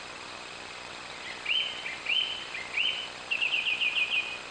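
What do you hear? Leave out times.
Thrushes singing in the woodland: clear whistled phrases, many of them short notes repeated in quick runs, with brief pauses between phrases, over a faint steady background hiss.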